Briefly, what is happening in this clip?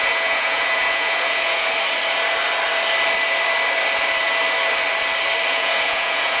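Handheld hair dryer running steadily on high at close range, a rush of air with a steady whine from its motor, blowing hot air onto a motorcycle fairing to soften a sticker's adhesive.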